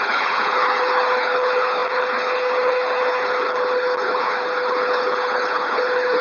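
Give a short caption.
Canister vacuum cleaner running steadily: an even rushing of air with one constant motor whine.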